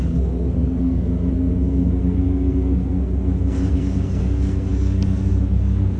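A distant engine droning at a steady pitch that fades out about six seconds in, over low rumble on the microphone. There is light rustling from handling a rain jacket and the fishing reel.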